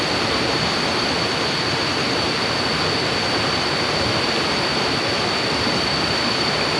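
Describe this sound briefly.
River water rushing over rocks in fast-flowing rapids.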